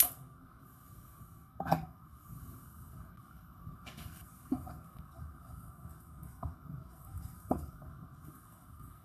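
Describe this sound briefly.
Metal utensil clinking and knocking against a pan while butter is added to a little oil.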